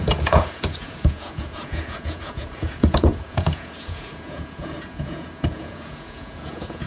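Mechanical pencil scratching and tapping on a sheet of paper on a table, with hand-on-paper rubbing. A sharp knock comes a little under half a second in, and a cluster of rubbing strokes comes around two and a half seconds in.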